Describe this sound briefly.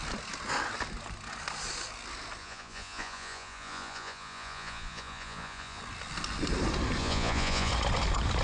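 Mountain bike descending a rocky dirt trail: tyres rolling over dirt and rock, with the chain and frame rattling in a stream of irregular clicks.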